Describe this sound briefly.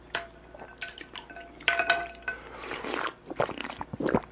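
Close-up eating sounds: chewing and slurping with many small clicks of spoon and chopsticks against stainless steel bowls.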